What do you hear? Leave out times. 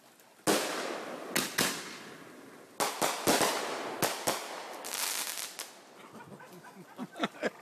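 Aerial fireworks bursting overhead: a single sharp bang.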